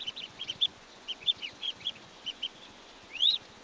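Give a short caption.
Mallard ducklings peeping in the nest: many short, high-pitched peeps in quick runs.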